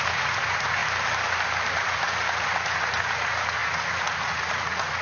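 Audience applauding, a steady clapping that tapers off near the end.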